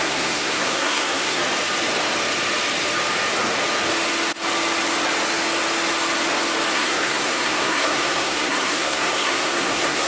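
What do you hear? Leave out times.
Automated sawmill lumber-handling line running: chain conveyors and motors make a steady, dense machine noise.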